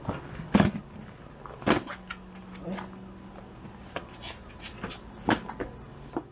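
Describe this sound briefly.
Handling noise from a rolled-up inflatable PVC dock being unrolled and spread flat on a concrete floor: scattered sharp crinkles and slaps of the stiff material, over a low steady hum.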